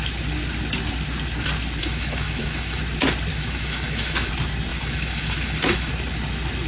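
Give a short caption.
Handfuls of wet clay and soil thrown into a galvanized metal bucket, each landing with a sharp knock against the metal.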